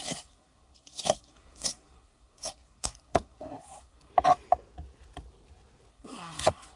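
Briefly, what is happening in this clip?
Mora Bushcraft Black knife dicing an onion on a wooden cutting board.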